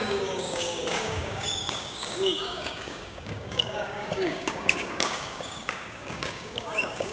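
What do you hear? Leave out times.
Footsteps and repeated sharp thuds on a wooden sports-hall floor as a player moves about the badminton court, with indistinct voices echoing in the hall.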